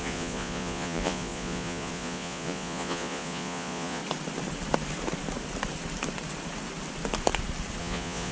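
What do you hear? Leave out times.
Light rain.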